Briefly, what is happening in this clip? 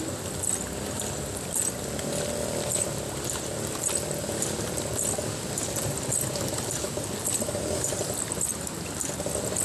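Muddy water running along a roadside earth channel, a steady rushing flow.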